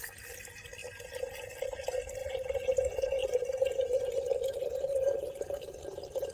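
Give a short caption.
A thin stream of water pouring into an open ceramic teapot, trickling and splashing steadily.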